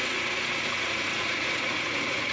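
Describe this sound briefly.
Jet JWL-1236 wood lathe running with its Reeves variable-speed drive exposed: a steady electric-motor hum with a whine from the belt and pulleys.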